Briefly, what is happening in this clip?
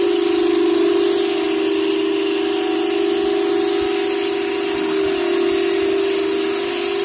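Carpet-cleaning vacuum machine running steadily, drawing air through its hose and hand tool as the tool is worked over the carpet: a constant motor hum with a wide rush of air.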